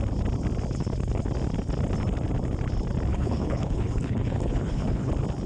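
Wind buffeting the microphone of a camera on a moving motorcycle, a loud, steady rush, with the motorcycle's running noise underneath.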